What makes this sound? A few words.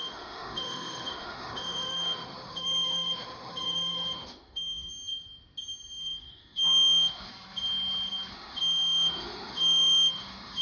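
warning buzzer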